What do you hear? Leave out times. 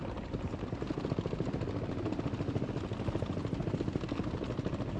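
Hard plastic wheels of rolling suitcases rattling steadily over brick and tile paving, a fast, continuous rumbling clatter.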